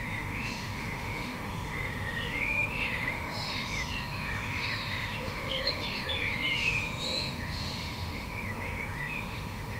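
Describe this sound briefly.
Dawn chorus: many birds singing and calling at once, a dense, unbroken mix of short chirps and trills.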